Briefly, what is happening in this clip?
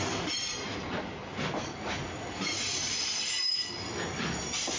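Freight train of Koki container flatcars rolling past close by, a steady clatter of wheels over the rail joints.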